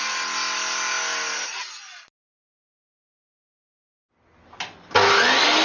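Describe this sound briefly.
Marcrist Extreme 355 chop saw, a 2300-watt motor driving a 355 mm diamond blade, cutting dry through metal stock in three separate, steady cuts with dead silence between them.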